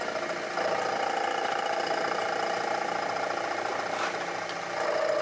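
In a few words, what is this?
lathe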